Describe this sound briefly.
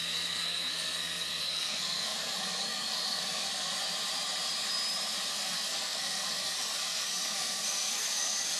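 Honeywell TPE331 turboprop engine spooling up during start: a loud steady rush of turbine and propeller noise with a high whine that climbs steadily in pitch throughout.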